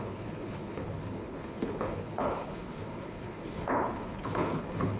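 Hands kneading stiff flour dough in a stainless steel bowl, with about five dull knocks in the second half as the dough is pressed and pushed against the bowl.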